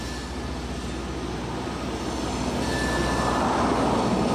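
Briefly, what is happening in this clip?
LORAM rail grinder train approaching and reaching the camera: a rumbling run that grows.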